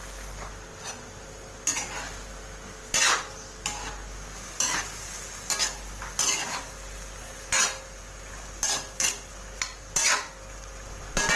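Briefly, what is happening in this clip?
Metal ladle scraping and knocking against a metal wok while stir-frying string beans and eggplant.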